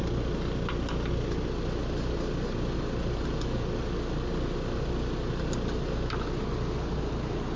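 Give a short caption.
A 3.5-ton Rheem heat pump outdoor unit running steadily in heating mode, its compressor and fan giving a constant low hum.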